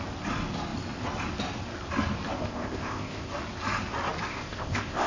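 A dressage horse moving under saddle on soft arena footing. Its hoofbeats fall in a steady rhythm, about one every half to two-thirds of a second.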